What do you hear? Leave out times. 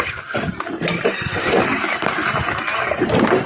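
Sharp clicks and knocks on a small fishing boat at sea, with faint voices in the background.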